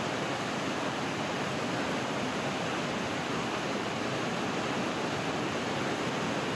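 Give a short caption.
Whitewater rapids of a river in high flood, grade 4 water at a huge level, with a loud, steady rush that never lets up.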